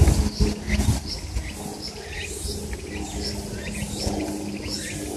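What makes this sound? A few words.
cat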